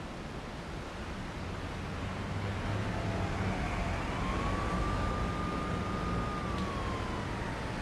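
Steady low road rumble of a car under way, with one high whining tone over it that rises about halfway through, holds for about two seconds, then slowly sinks.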